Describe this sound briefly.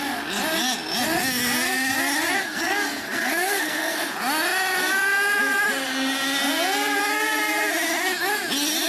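Radio-controlled cars racing on a dirt track, led by a nitro truggy's small glow-fuel engine revving up and down, its pitch rising and falling with each burst of throttle.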